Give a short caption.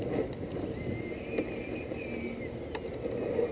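Radio-controlled scale crawler truck climbing a steep dirt bank: a steady whir from its electric motor and drivetrain as the tyres claw at loose soil, with a few sharp clicks and knocks.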